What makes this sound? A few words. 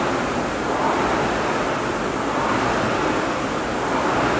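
rowing machine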